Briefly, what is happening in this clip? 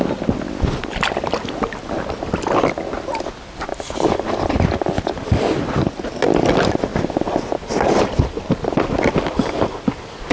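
Close handling noise: irregular knocks, scrapes and rustles as a freshly caught perch is handled and a landing net is moved about on a float tube.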